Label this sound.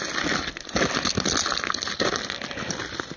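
footsteps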